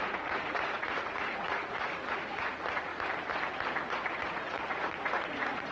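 A crowd clapping in time, a steady beat of a few claps a second, over the murmur of a large audience.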